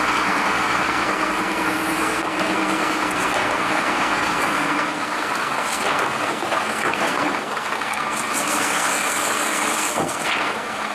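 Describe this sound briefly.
Wittke Express manual side-load garbage truck's diesel engine running steadily while stopped at the curb, with a few short knocks and clatters in the later part as a recycling cart is emptied into the side hopper and set back down.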